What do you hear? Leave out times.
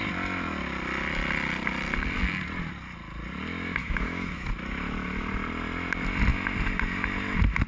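Motocross dirt-bike engines revving, their pitch rising and falling over and over, with knocks and thumps close to the microphone.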